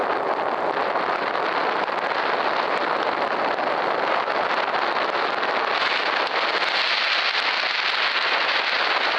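Wind blowing across the microphone: a loud, steady rushing noise that drops away sharply near the end.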